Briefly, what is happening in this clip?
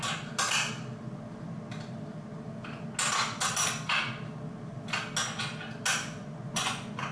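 Irregular short metallic clicks and knocks of a wrench and bolts being worked on a steel weight-bench frame during assembly, over a steady low hum.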